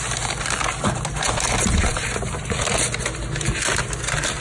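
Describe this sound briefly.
Paper bag and newspaper rustling and crinkling irregularly as a Maltese puppy moves about under the bag.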